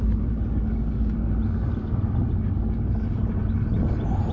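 A bass boat's outboard motor running steadily under way: a low, even hum with one steady tone.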